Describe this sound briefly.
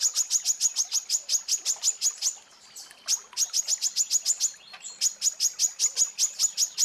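Recorded songbird calls of the harsh 'tembakan kasar' type used in masteran tutor tracks.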